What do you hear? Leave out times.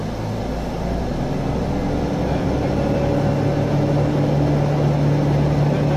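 KiHa 75 diesel railcar's Cummins engines working as the train pulls away from the platform, heard from inside the carriage.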